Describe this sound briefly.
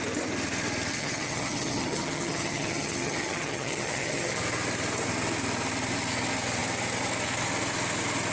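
6 hp Briggs & Stratton single-cylinder four-stroke engine, fitted as a replacement in a Case 210 garden tractor, running at a steady speed.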